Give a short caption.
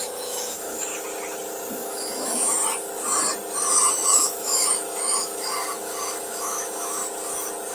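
Compressed-air paint spray gun hissing in repeated short bursts as paint is sprayed onto tyre-rubber cups, over a steady hum.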